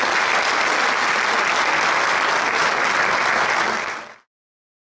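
Audience applauding steadily, fading out quickly to silence a little after four seconds in.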